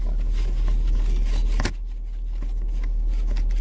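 Handheld camera being moved and repositioned, with fabric rustle and small clicks over a steady low hum, and one sharp click a little under two seconds in.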